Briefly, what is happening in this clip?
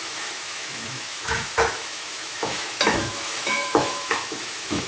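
Tomato, onion, garlic and green chillies sizzling in oil in a frying pan as a wooden spatula stirs them.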